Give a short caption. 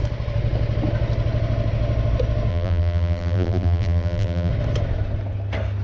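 Honda Forza maxi-scooter's engine running as it rides slowly through streets, the note rising and falling with the throttle.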